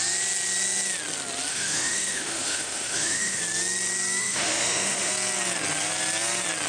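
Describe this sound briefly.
Cub Cadet string trimmer running while cutting grass, its pitch rising and falling again and again as the throttle is worked.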